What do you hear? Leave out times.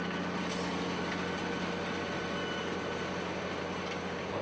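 Valtra tractor's diesel engine running steadily under load as it pulls a tine cultivator through the soil, growing gradually louder as it comes closer.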